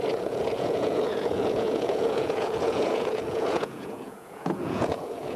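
Skateboard wheels rolling steadily over concrete, a rough rumble. The rolling drops away about four seconds in, two short knocks follow, and then the rolling starts again.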